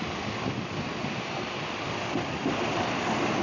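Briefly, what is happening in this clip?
Class 170 Turbostar diesel multiple unit running through the station, its engine and wheels on the rails growing louder as it passes.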